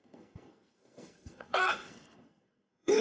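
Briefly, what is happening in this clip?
Men laughing in bursts.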